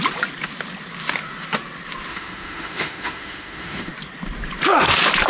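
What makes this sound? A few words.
water splashing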